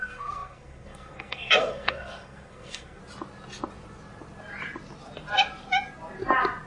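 Ginger tabby cat meowing while begging for food: one loud meow about one and a half seconds in, then a quick run of four shorter meows near the end.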